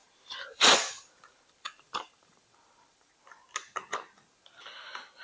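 Hands working a golf cart's plastic dash panel and its small fittings: one sharp clack about a second in, then a few light clicks and taps.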